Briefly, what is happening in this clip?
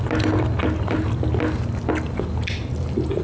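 A person chewing and crunching food close to a clip-on microphone: wet chewing broken by irregular crisp crunches and mouth clicks, over a steady low hum.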